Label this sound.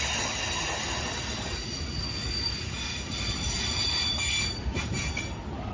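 freight train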